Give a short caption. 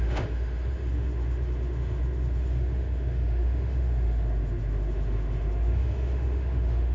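Distant hydraulic excavator working, its diesel engine giving a steady low rumble.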